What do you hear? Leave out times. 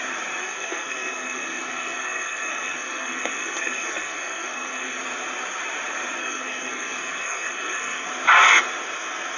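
Sound-decoder steam exhaust of a model Manning Wardle 2-6-2 tank engine, played through its onboard speaker: a steady soft hiss of the engine standing.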